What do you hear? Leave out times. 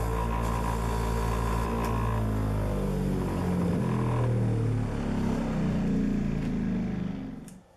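A red Speedway workshop machine's electric motor running loudly.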